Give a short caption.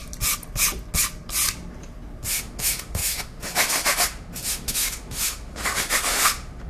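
Cardboard toilet-paper tube rubbed and scratched with the fingers close to the microphone.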